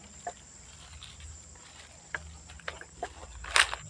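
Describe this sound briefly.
Insects droning with a steady high-pitched tone.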